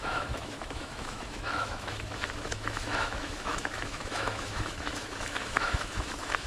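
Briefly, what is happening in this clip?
Norco Sight A1 full-suspension mountain bike pedalled along a flat, dusty dirt trail: steady tyre noise on dirt with small clicks and rattles from the bike, and the rider breathing hard.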